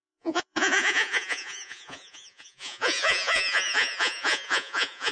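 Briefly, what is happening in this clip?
A baby laughing.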